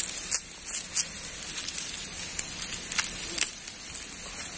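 Plastic bag crinkling and crackling in irregular bursts as boiled fish-pellet bait dough is squeezed and kneaded inside it by hand.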